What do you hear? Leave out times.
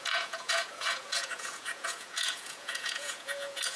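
Oil drain plug being screwed into the engine's oil sump by hand.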